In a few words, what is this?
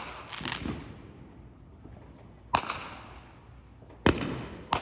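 fireworks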